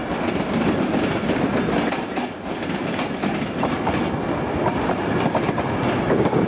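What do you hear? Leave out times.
InterCity 225 train, a Class 91 electric locomotive with Mark 4 coaches, rolling slowly out of the station with a steady rumble of wheels on rail and repeated knocks over joints and pointwork.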